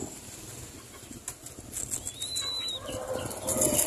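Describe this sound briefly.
Young puter doves feeding on millet in a plastic bag: faint scattered pecking clicks and plastic rustle.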